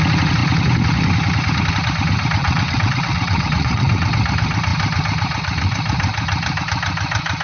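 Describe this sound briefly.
Single-cylinder diesel engine of a two-wheel walking tractor running with a rapid, even firing beat.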